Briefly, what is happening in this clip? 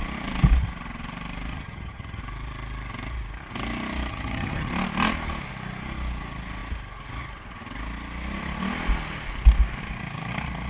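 KTM enduro motorcycle engine revving up and down as the bike is ridden over rough single track, heard from a helmet-mounted camera. Sharp knocks and clatter from trail bumps cut in now and then.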